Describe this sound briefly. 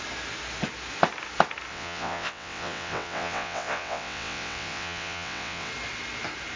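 Leather boot being worked with shop tools.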